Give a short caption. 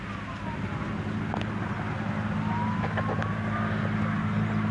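A motor vehicle's engine: a steady low hum that grows gradually louder as it draws nearer, with a couple of faint clicks.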